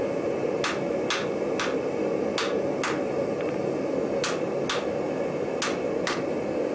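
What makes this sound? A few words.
power hammer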